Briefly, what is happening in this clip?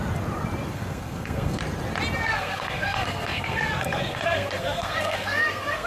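Overlapping voices of young players and onlookers calling out and chattering at a distance.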